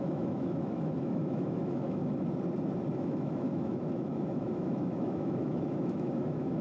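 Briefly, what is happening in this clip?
Steady cabin noise inside a Boeing 737-700 airliner: the constant rush of the engines and air.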